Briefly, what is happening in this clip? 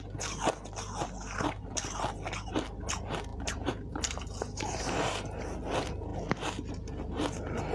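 Close-up biting and chewing of soft, snow-like white ice.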